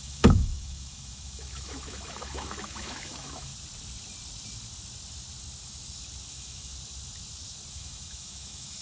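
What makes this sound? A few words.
canoe paddle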